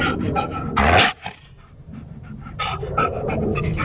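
A dog panting in quick, irregular breaths, with one louder burst about a second in.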